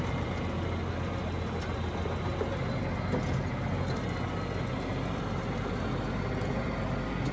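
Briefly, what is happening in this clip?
John Deere farm tractor's engine running steadily, heard close up from on the tractor as it drives down a rough dirt trail.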